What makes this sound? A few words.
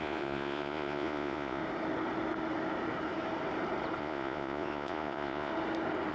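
electric scooter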